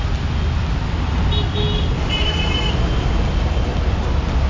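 Steady city street traffic rumble, with a few short high-pitched horn toots about halfway through and again near the end.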